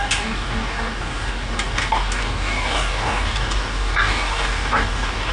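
Chicken karahi sizzling on a high gas flame as it is fried down (bhuna), with a steel spatula stirring it and scraping and clicking against the karahi about six times.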